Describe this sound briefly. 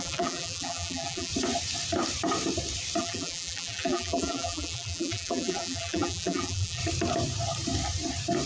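A few knife strikes chopping red chilies on a wooden cutting board.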